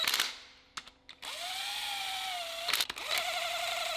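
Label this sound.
power tool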